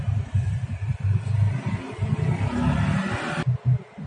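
Hand tool scraping the rubber inner liner of a tubeless car tyre at the patch site, a rough scratching that grows louder and cuts off abruptly near the end. An irregular low rumble runs underneath.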